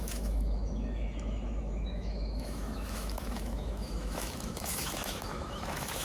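Footsteps through dry leaf litter on a forest floor: irregular crackles and sharp snaps underfoot, over a steady low rumble.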